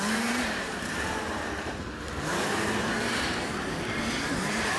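Racing snowmobiles coming over snow jumps, their engines revving up and falling off again several times as they pass.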